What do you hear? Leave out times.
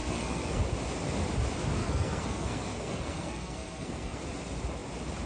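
Sea surf washing against a concrete tetrapod breakwater, with wind rumbling on the microphone.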